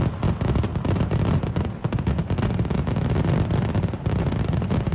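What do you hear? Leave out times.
Kerala temple-festival fireworks (vedikettu) going off in a dense, continuous barrage: countless overlapping bangs and crackles from aerial shells bursting, merging into a heavy rumble with no pause.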